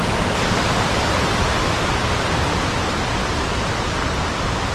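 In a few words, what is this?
waterfall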